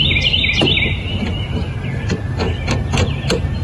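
Small birds chirping in the first second or so, then about six light, sharp clicks and taps from a threaded plastic knob being unscrewed and handled on the mount.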